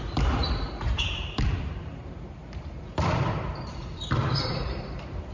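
A volleyball being hit four times in a rally, each a sharp slap echoing around a large gym hall, the loudest about two and a half seconds in. Short sneaker squeaks on the wooden floor come between the hits.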